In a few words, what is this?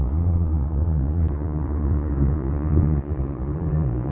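machine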